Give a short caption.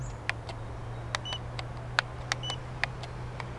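About eight short high beeps from a small toy-grade FPV transmitter, spaced irregularly and each with a button click, as its buttons and switches are pressed.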